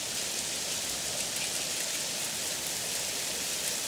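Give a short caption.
Heavy rain mixed with hail pelting a garden lawn, paving and a wooden pergola deck.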